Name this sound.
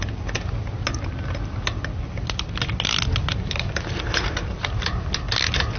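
ratchet wrench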